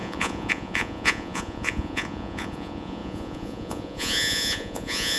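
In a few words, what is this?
control knob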